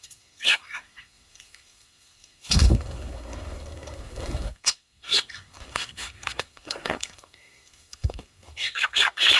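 Budgerigars chirping and chattering in short scattered calls, busiest near the end. About two and a half seconds in, a sharp knock is followed by a low hum that lasts about two seconds.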